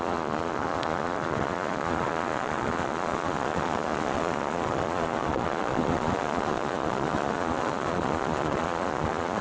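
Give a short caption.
Steady rushing noise of surf and wind, with wind buffeting the microphone.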